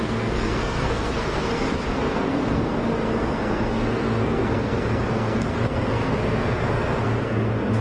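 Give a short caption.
Loud, steady machinery hum inside a container ship's steel cargo hold, where refrigerated container units are running.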